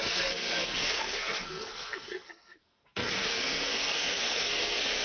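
Countertop blender running loud, grinding nuts and spices into a paste. It cuts out about two and a half seconds in and starts again under a second later.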